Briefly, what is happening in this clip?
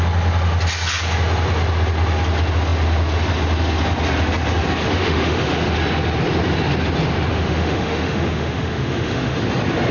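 Diesel freight locomotives running steadily, growing louder as they approach.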